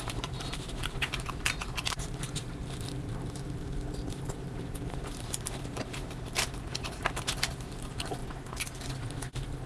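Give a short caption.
Close-miked eating sounds: a person chewing with lip smacks and fingers mixing rice and crushing crisp papad on a steel plate, making a steady stream of small wet clicks and crackles over a low steady hum.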